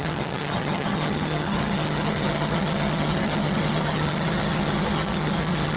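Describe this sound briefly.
Wood-Mizer portable bandsaw mill running steadily as its band blade cuts lengthwise through a cedar log.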